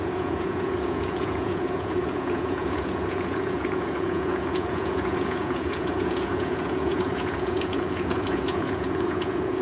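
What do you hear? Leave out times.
Thick curry stew simmering and bubbling in a pan while a spatula stirs it, with small clicks and scrapes against the pan.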